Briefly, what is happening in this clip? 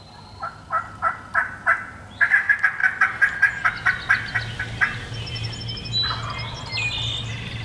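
Turkey calling: a slow series of about five yelps.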